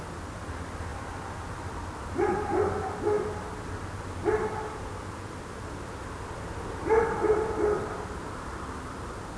Maintenon, France - Dog barking
A dog is barking because of boredom.